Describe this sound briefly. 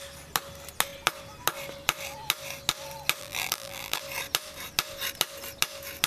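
Hand hammer forging a steel knife blade on a small post anvil.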